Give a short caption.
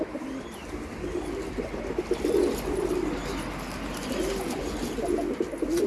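Several domestic pigeons cooing, one low warbling coo after another and overlapping.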